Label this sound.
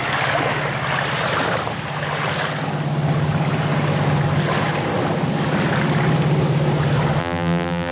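diesel locomotive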